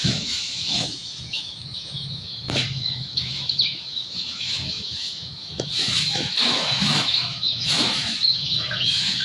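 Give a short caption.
Floodwater sloshing and splashing in irregular strikes as someone wades through a flooded house, over a steady high-pitched chirring in the background.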